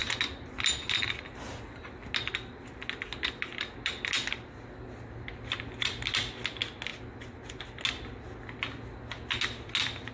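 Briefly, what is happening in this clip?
Irregular light metallic clicks and taps as steel pushrods and rocker arms on a Mopar V8's shaft-mounted rocker assembly are handled and knocked against each other. The clicks come in small clusters at an uneven pace.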